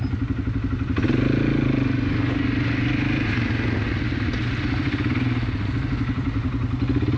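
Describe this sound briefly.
ATV engine running while riding, its note rising and falling with the throttle.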